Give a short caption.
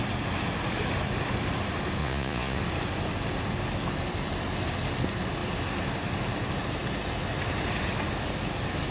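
Steady wind rush on the microphone mixed with small waves washing against concrete breakwater blocks, an even, unbroken noise.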